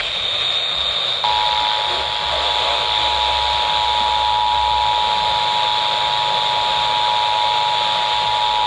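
Emergency Alert System two-tone attention signal coming from a Midland weather radio's small speaker on an FM station. The steady dual tone starts about one and a half seconds in and lasts about eight seconds, over loud static hiss from weak reception, and stops just before the end.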